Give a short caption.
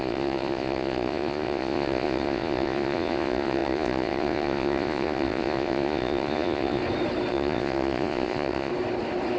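Kawasaki personal watercraft running steadily under way: a constant engine and jet-pump drone over a rushing noise of water and wind.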